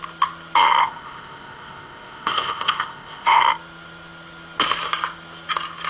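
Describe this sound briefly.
Amazon parrot calling.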